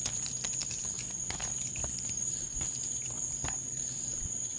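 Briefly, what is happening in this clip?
Crickets trilling in a continuous high, even chorus over a low steady hum.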